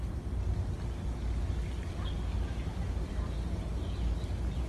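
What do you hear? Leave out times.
Outdoor park ambience: a steady low rumble with faint distant voices and a few faint, short high chirps.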